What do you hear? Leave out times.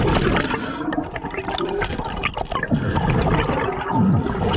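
Scuba diver breathing through an Atomic regulator underwater.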